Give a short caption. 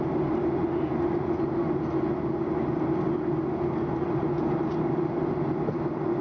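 Steady cabin drone inside a Boeing 737-800 in flight, from its CFM56-7B turbofan engines and the air rushing past the fuselage.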